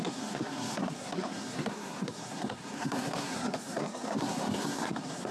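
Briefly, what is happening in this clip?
Alpine slide sled running fast down the track, a steady rolling rumble broken by frequent irregular clacks and knocks.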